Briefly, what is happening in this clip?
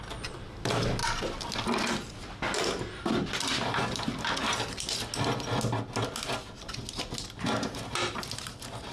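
Busy, irregular clattering and knocking of metal fittings and cables being worked loose and pulled from a car's bulkhead.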